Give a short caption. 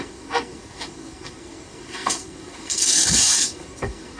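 Hand work on a bicycle.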